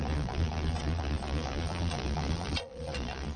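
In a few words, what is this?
gas burner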